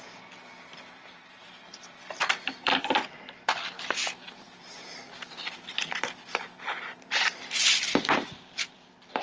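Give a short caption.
Washi tape pulled off its roll and pressed onto paper, scissors snipping through it, and planner pages being handled: a string of short crackles and snips with pauses between them.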